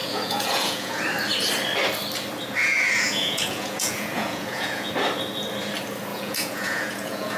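A person eating rice and curry by hand: fingers mixing food on a plate, chewing and sharp mouth smacks. A bird calls several times over it.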